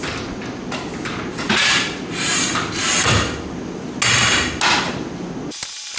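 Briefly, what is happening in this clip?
Canvas awning fabric rustling and swishing in several bursts as it is pulled out and rolled up around its aluminium pole.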